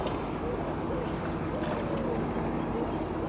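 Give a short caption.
A dove cooing several times in short, arched low notes over the steady wash of calm sea water.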